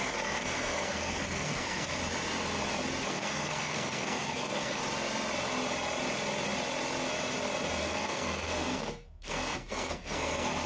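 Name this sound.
cordless drill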